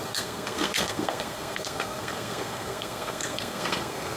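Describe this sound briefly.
A person chewing a crunchy chocolate sandwich cookie.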